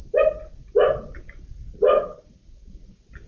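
A dog barking three times, short barks about a second apart, with faint keyboard clicks.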